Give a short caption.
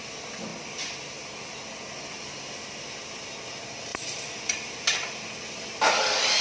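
Steel-fabrication workshop noise.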